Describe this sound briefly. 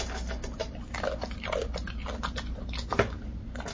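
Jindo-mix dog chewing, a busy run of irregular crunches and clicks, over a steady low hum.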